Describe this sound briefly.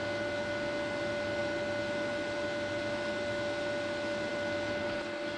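Blast cabinet in use on a motorcycle fuel tank: the steady hiss of the abrasive blast with the hum of the cabinet's extractor motor.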